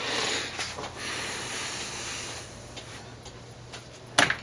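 Rustling and shuffling of things on a workbench, then a single sharp click about four and a half seconds in, over a steady low hum.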